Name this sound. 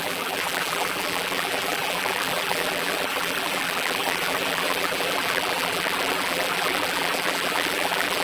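rain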